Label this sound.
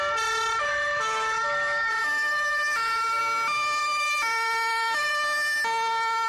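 siren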